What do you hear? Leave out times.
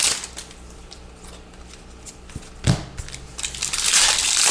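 Foil trading-card pack wrappers crinkling and tearing as packs are handled and opened, with cards rubbing together as they are flipped through by hand.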